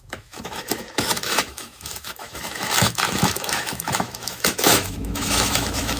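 Plastic mailer bag being cut and torn open by hand, crinkling and rustling, with several sharp tearing strokes.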